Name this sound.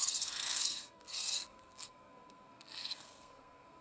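electric drill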